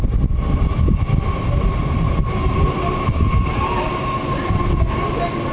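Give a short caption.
SNCF AGC regional multiple-unit train moving through the station on a far track: a steady low rumble with a steady high whine, and wheels clicking now and then over the rails.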